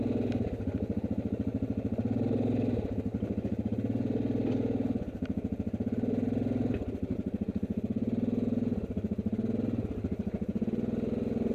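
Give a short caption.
ATV engine running at low speed while the quad crawls down a rough, rocky trail.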